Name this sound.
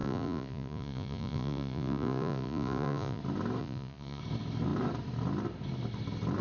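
race car engine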